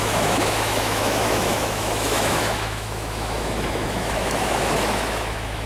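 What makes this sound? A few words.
sea waves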